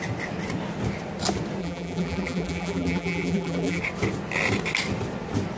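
Masking tape being pressed and smoothed onto a small piece of wood by the fingers: faint crinkling and rubbing with many small ticks, and one sharper click about four and a half seconds in.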